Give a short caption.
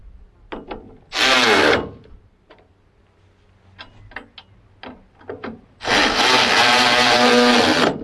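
Cordless drill/driver run in three whirring bursts, driving the bolts of the wear skids on a combine header, with metal clinks and rattles of the parts between the bursts. The skids are being replaced because they wear out on the heel.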